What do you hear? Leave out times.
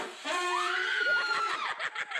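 Loud, high-pitched human screaming that starts suddenly.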